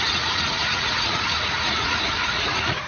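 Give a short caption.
Handling clicks and knocks.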